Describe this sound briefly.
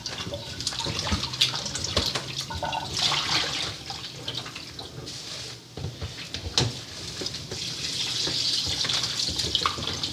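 Kitchen faucet running into a plastic bowl of pork pieces in a stainless steel sink, a hand swishing the meat through the water.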